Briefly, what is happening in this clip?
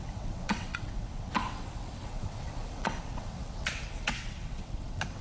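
Axe splitting firewood on a wooden chopping block.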